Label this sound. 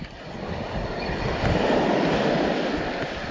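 ocean waves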